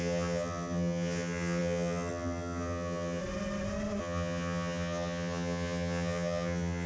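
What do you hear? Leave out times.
FPV racing quadcopter's motors and propellers whining continuously, the pitch swooping up and down as the throttle changes in flight, heard close from the drone's onboard camera over a low rumble of rushing air.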